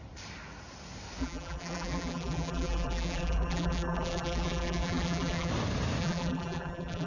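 A car driving through floodwater: a low engine rumble under a rush of water spray that builds over a few seconds, then fades.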